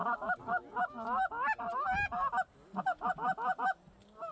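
Rapid runs of loud goose honks and clucks, several a second. There is a short break between about two and a half and three seconds in, and the calls thin out to a last one near the end.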